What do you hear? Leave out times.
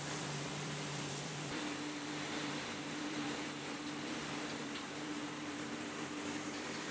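Jensen multistage ultrasonic parts-washing line running: a steady machine hum with a high, thin whine.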